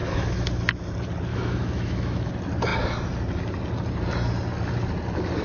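Sportfishing boat's engine running with a steady low hum under the wash of water along the hull. A couple of brief clicks come a little over half a second in.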